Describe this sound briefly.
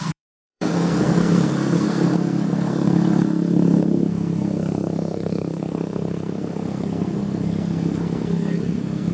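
A motor vehicle engine running steadily.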